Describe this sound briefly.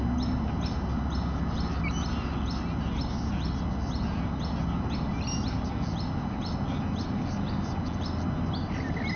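Birds calling.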